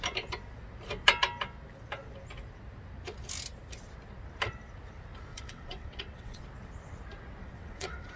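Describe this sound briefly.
Steel wrenches, one of them a ratcheting wrench, clicking and clinking on the strut-to-steering-knuckle bolts of a 2018 Jeep Renegade's front suspension as they are loosened: irregular sharp metal clicks and taps, a few ringing briefly.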